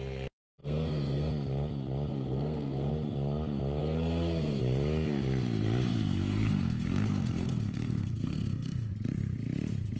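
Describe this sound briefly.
Turbocharged single-cylinder pitbike engine of a drift trike, revved up and down again and again in quick waves over a steady underlying engine note.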